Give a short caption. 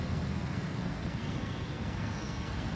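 City street traffic: a steady rumble of passing vehicle engines.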